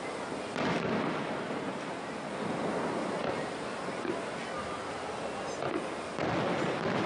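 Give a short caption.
Aerial fireworks shells bursting in the sky: a series of sharp booms, about eight in all, some in quick pairs, each trailing off in a rumbling echo.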